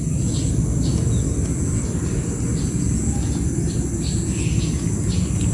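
Outdoor ambience: a steady high insect drone over a steady low rumble, with a few faint soft clicks.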